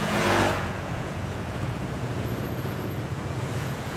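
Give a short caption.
Motor vehicles passing close on a street.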